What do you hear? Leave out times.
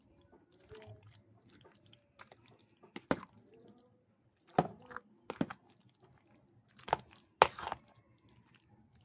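Metal spoon stirring a creamy macaroni salad in a plastic container: soft wet squelching broken by irregular sharp clicks of the spoon against the container.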